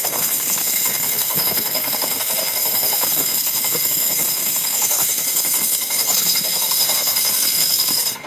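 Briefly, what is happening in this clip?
Wood being worked with an abrasive tool.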